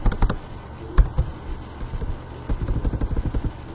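Computer keyboard typing: a quick run of keystrokes at the start, a single sharp one about a second in, and a longer run of keystrokes near the end.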